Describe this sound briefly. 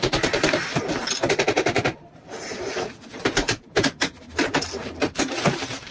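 Mallet tapping rapidly on the connector joints of a DIY cube shoe rack's panels, knocking the pieces together in quick runs of taps with short pauses between them.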